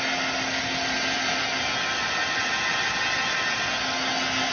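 Handheld hair dryer running steadily, blowing air to dry wet chalk paste on a silkscreen transfer, with a faint hum that comes and goes.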